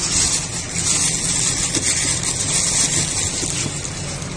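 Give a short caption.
Plastic wrapping crinkling and rustling as it is handled around a new crankshaft in its cardboard box.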